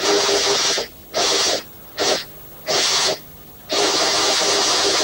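Lego Technic excavator's motors and gears whirring in short runs, switched on and off: five brief runs, then a longer one of about three seconds near the end.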